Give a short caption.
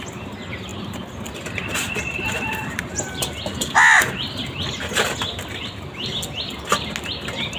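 House crows calling.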